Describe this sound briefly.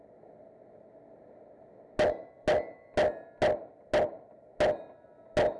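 Gunshots: four pump-action shotgun blasts in two quick pairs.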